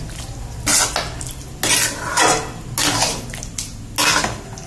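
Metal spoon scraping and stirring thick, creamy pasta in a metal pan, in several short strokes about a second apart.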